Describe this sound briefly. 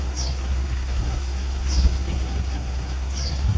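Japanese wagtail giving alarm calls.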